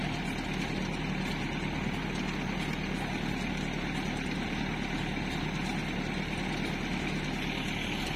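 Tractor engine running steadily while pulling a garlic planter through the field.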